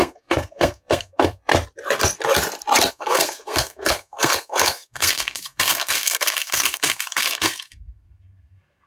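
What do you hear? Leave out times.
Cardboard toy box being handled and opened.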